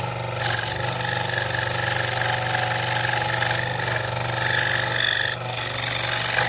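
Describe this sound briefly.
Scroll saw running, its blade cutting through a double-stacked wooden blank, with a steady low hum.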